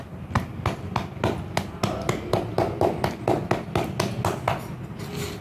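A hand patting a dog's head and body: about twenty quick, sharp pats that speed up to about four a second, stopping about four and a half seconds in.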